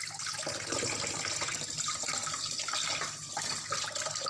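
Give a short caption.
Kitchen tap running into a stainless steel sink, the water splashing over hands as they scrub a crab clean.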